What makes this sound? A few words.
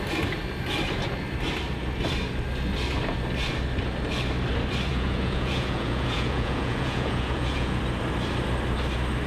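steam train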